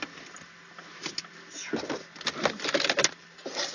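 Rustling of plastic packaging and a run of clicks and knocks as items are handled and put away on an overhead shelf inside a small van. The handling is busiest about two to three seconds in.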